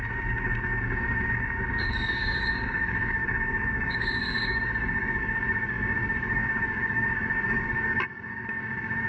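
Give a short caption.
BMW K1600GT police motorcycle riding through town, its engine running under wind noise.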